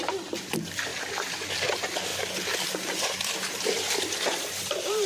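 Wet mud splashing and squelching, with cut rice straw rustling and crackling as feet and a carabao cart move through a harvested paddy.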